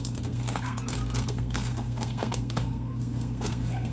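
A mailed package being opened by hand: its wrapping crinkling and crackling in quick, irregular bursts as it is handled and pulled open.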